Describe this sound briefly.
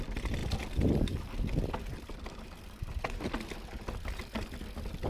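Mountain bike riding down a dirt forest singletrack: tyres rolling and skidding over dirt and roots, with the bike rattling over bumps.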